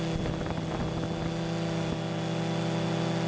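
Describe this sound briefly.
Camera drone's propellers and motors humming steadily, with heavy wind noise on the microphone for most of the time.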